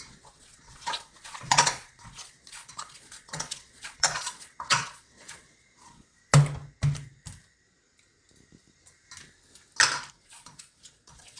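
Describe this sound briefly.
Hands kneading jowar flour dough in a stainless steel bowl: irregular clicks and knocks of hand against the steel as the dough is pressed and turned.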